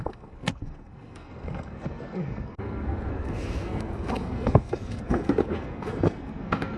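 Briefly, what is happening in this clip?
Clicks of a car door handle and door.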